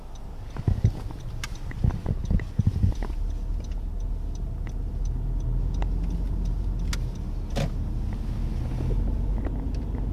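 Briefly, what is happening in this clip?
Steady low engine and tyre rumble inside a Honda Civic's cabin as it drives.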